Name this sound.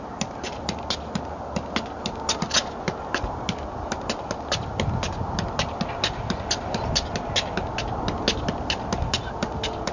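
soccer ball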